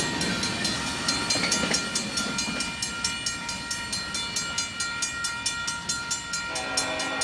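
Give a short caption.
Union Pacific freight train rolling past, a steady rumble with wheel clatter over the rails, while the grade-crossing bell rings throughout.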